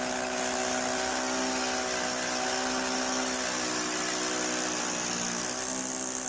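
Electric power tool running continuously as it breaks through a plastered brick wall, its pitch shifting slightly twice.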